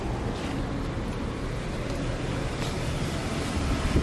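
Steady low rumble of street traffic, with a short thump right at the start.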